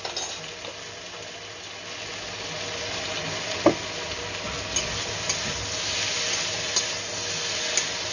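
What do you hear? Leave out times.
Vegetables frying in oil in a metal kadai, a steady sizzle, while a metal spatula stirs them and scrapes and knocks against the pan with sharp clicks now and then.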